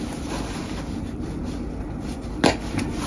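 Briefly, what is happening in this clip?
Cat eating dry kibble from a wooden tray.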